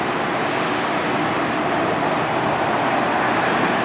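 Steady rush of water from a passing container ship's bow wave and wake, growing slightly louder near the end as the ship draws closer.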